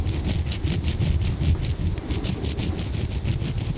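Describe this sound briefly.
A small hand file sharpening a fishing lure's hook.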